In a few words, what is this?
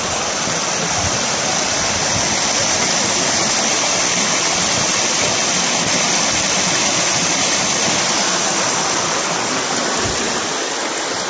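spillway water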